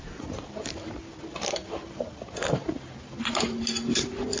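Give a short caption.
Torque wrench ratcheting as the intake manifold bolts are tightened.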